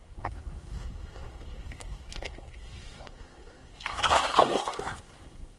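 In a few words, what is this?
fish splash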